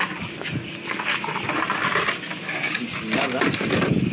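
Cicadas droning in a steady, pulsing chorus, with a stretch of rustling and knocks about three and a half seconds in.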